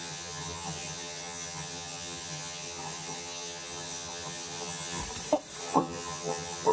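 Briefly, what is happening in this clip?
Kitchen sink faucet running, its stream splashing onto wet hair and into the sink with a steady hiss.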